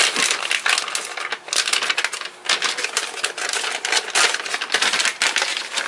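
Plastic vacuum-sealer bag crinkling in uneven crackles as it is handled in the hands, a steak inside it.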